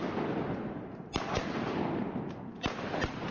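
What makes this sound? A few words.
shotgun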